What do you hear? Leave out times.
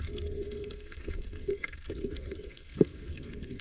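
Underwater noise of water rushing and gurgling against a camera carried through the sea.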